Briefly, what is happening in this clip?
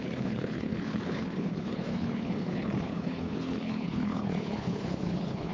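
Several Jr Honda quarter midget cars' small Honda engines running together around a dirt oval, a steady drone whose pitch rises and falls as cars pass.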